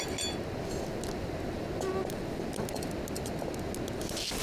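Wood fire in a small camp stove crackling under a frying pan: scattered sharp pops over a steady hiss, with a brief metallic clink about a quarter second in and a short rush of noise near the end.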